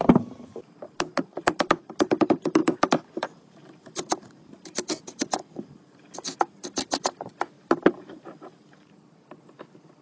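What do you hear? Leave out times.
Bursts of rapid clicks and light knocks from metal parts and hand tools being handled, coming in clusters with short pauses between them.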